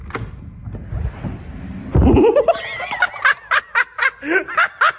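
A click from the patio door's handle, then about one and a half seconds in sandhill cranes start a loud call broken into quick repeated pulses, several a second.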